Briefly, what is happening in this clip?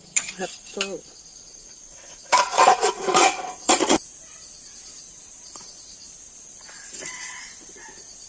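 Steel ladle knocking and clinking against an aluminium pot and steel plates as rice and fried potatoes are served. The knocks are sharp and separate.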